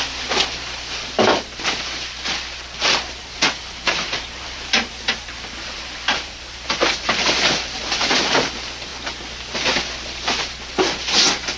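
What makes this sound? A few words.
rustling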